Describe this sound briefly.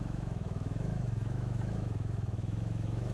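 Motorcycle engine running steadily with a fast, even pulse as the bike is ridden along a rough off-road track.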